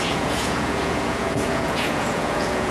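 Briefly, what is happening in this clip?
Soft scratching and rubbing of a baby's hands on a fabric couch cushion.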